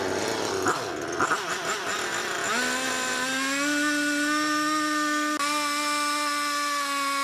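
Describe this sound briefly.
Husqvarna two-stroke chainsaw running at high revs while cutting lengthwise through a wooden slab. The engine pitch dips and picks up again several times as the throttle is eased and reopened, and it wavers under the load of the cut.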